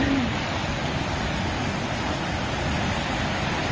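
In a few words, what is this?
surf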